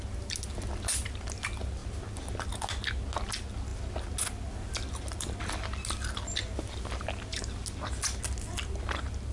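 Close-up eating sounds of rice and fish curry eaten by hand: chewing with irregular sharp mouth clicks and smacks, the loudest about half a second in, over a steady low hum.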